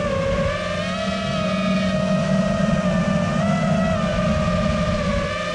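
FPV racing quadcopter's motors and propellers whining steadily, the pitch wavering slightly up and down as the throttle shifts.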